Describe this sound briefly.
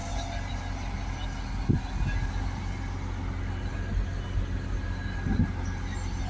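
Mobile crane diesel engines running steadily with a low hum.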